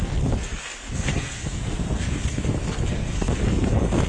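Strong wind buffeting the microphone: loud, steady rumbling wind noise, with a brief lull about a second in.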